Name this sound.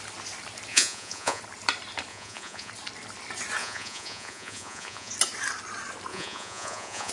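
ladle stirring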